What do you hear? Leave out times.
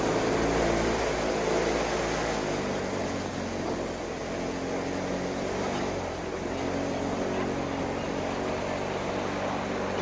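A boat's engine running steadily at a constant pitch as the boat moves through the marsh.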